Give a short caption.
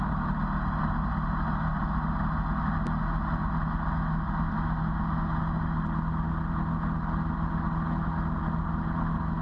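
Ducati 848's V-twin engine running steadily under way, with a steady rush of wind and road noise.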